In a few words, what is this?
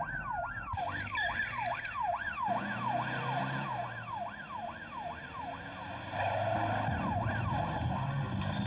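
siren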